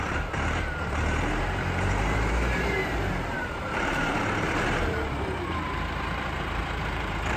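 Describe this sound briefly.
Massey Ferguson 6150 tractor's Perkins diesel engine idling steadily.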